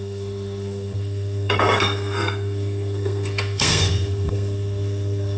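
Cookware being handled on a stovetop. There is some rustling, then one sharp clank of the metal wok just after three and a half seconds in, over a steady low electrical hum.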